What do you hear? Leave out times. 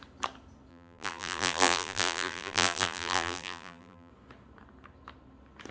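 Clear plastic zip-lock pouch crinkling as it is handled and opened, in several bursts of crackling with short quiet gaps between them.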